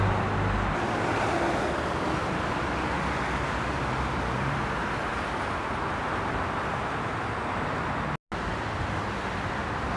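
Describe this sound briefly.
Steady freeway traffic noise from many cars and trucks passing.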